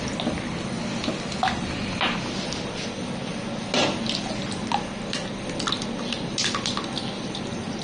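Flour batter and hot coconut milk being stirred in a metal pot: soft wet squelching with scattered light taps and scrapes of the utensil against the pot, one louder tap about three and a half seconds in.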